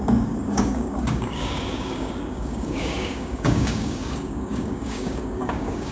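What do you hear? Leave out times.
Hand handling of a microwave oven's plastic control panel and circuit board as they are fitted and pressed into the metal chassis: scattered, irregular clicks and knocks with a couple of brief scrapes.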